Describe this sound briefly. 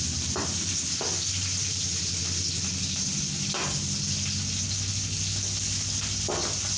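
Garlic cloves, green chillies and red chillies sizzling steadily in hot oil in a kadhai for a tadka, stirred with a metal ladle that clicks against the pan now and then.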